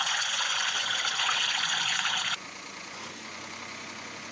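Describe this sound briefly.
Tractor engine running steadily.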